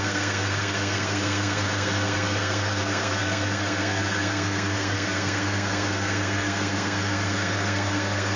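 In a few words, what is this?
washing machine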